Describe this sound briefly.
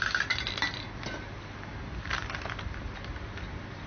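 Metal aerosol spray-paint cans clinking and clacking as they are handled and set down, with brief hisses of spray.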